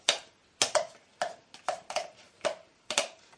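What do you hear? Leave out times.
Plastic yogurt tub knocked against the rim of a ceramic mixing bowl to empty it.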